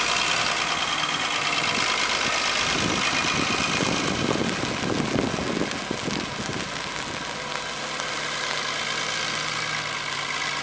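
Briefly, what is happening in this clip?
Ford TW20 tractor's 6.6 L six-cylinder turbo diesel engine running as the tractor drives.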